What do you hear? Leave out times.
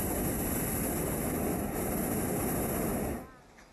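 Hot-air balloon's propane burner firing in two loud blasts.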